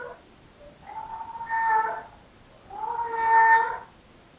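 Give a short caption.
A cat meowing over and over.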